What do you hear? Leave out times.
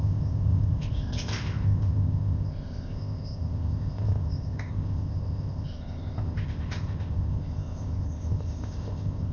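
Kittens mewing again and again in short, high-pitched cries, with a few sharp clicks between them over a steady low hum.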